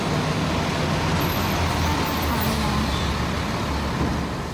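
Motor vehicle and traffic noise: a steady low rumble of running engines.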